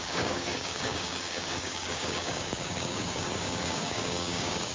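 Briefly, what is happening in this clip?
Handheld 300W pulsed fiber laser cleaner running steadily, a continuous high hiss with fast fine crackling as the beam ablates rust from metal.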